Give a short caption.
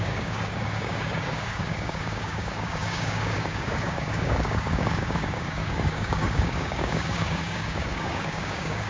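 Steady wind noise on the microphone with water hissing and splashing around a small motorboat under way.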